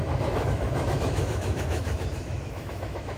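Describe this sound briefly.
Norfolk Southern freight locomotive's air horn sounding several blasts for a grade crossing as the train approaches.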